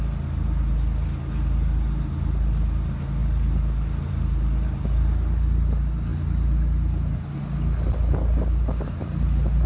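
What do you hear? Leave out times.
The small passenger ferry Funauki-maru's engine running steadily underway.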